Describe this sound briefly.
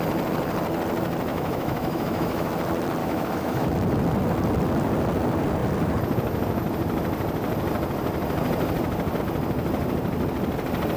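Racing snowmobile engine running hard at speed with a dense, rapid pulsing.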